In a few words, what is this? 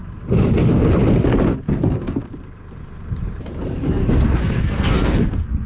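wind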